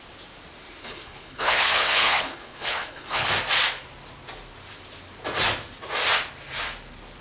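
A flat hand-held tool rubbed and scraped across the painted surface of a large acrylic canvas on the floor, in about seven short strokes, the first and longest about one and a half seconds in.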